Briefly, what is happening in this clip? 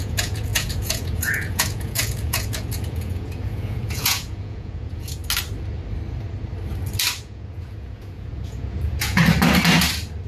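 Metal clinks and knocks of a clutch pressure plate and disc being worked off the flywheel.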